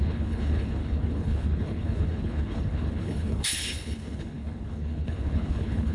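A single gunshot about three and a half seconds in, over a steady low rumble.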